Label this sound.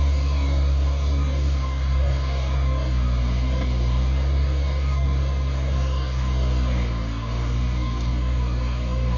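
buggy engine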